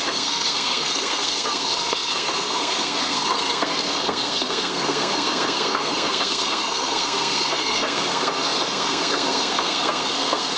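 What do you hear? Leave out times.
Diesel-hauled passenger train running at speed, heard from an open carriage window: a steady rush of wind and running noise that does not let up.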